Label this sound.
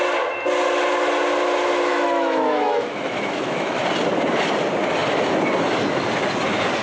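passenger train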